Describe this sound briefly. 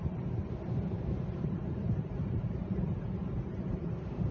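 Steady low rumble of road and engine noise inside a moving car's cabin.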